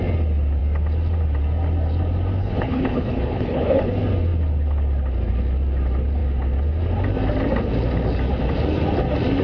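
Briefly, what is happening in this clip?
Ford Ranger prerunner truck driving fast over a dirt trail: engine running under load with steady wind and road noise on a hood-mounted camera.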